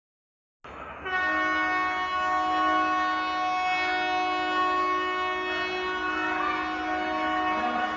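Train horn sounding one long, steady blast of about eight seconds, after a second of dead silence, fading near the end.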